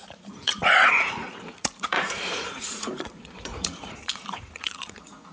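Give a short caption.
Eating sounds: chewing, with a spoon clicking against an earthenware soup pot many times.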